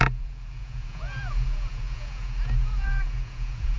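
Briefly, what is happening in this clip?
Large whitewater rapid pounding around an oar raft, a heavy low rumble of rushing water with waves splashing over the boat. People shout several times over the noise.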